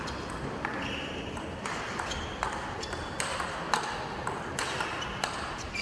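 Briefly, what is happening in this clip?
Table tennis rally.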